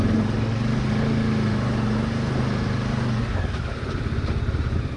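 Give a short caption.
Motorcycle engine running at low road speed, heard close up from the rider's helmet camera.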